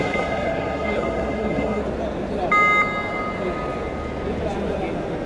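Spectator chatter and voices throughout, with one short, sharp referee's whistle blast about halfway through.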